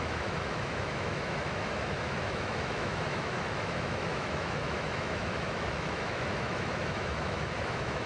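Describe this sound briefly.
Rushing water.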